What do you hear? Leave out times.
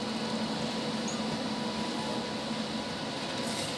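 Passenger coaches of the Simhadri Express rolling slowly past on the next track.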